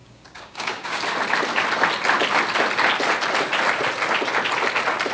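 Audience applauding, starting about half a second in.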